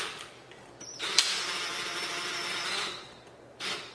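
Cordless impact driver driving screws into the wall: a short burst, then a steady run of about two seconds, then a brief final burst.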